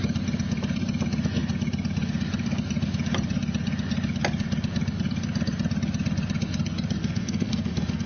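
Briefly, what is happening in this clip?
Low, steady idling-engine rumble with a fast, even pulse.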